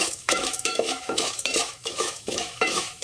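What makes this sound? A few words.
stirring pot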